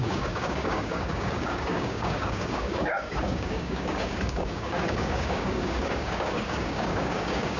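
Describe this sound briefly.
Pigs grunting and squealing.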